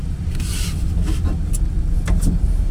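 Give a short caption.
Steady low rumble, with a few faint rustles and light knocks as hands shift a wooden shelf board.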